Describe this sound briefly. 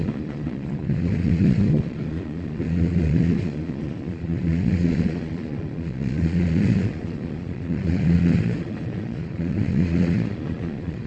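A freight train of tank cars rolling past.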